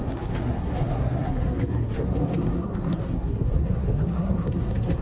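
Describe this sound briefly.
Suzuki Grand Vitara cross-country rally car heard from inside the cabin at speed on a gravel stage. The engine runs hard, its pitch stepping up and down several times, over steady tyre and gravel noise with frequent knocks and rattles.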